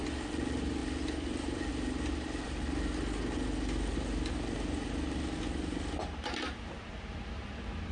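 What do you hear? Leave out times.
Industrial sewing machine running steadily as fabric is fed through, a continuous hum with a faint high whine.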